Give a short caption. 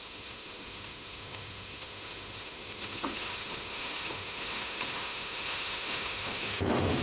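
Pieces of pork belly sizzling as they stir-fry in a small pan over a gas burner. Chopsticks turn the meat with a few sharp knocks against the pan.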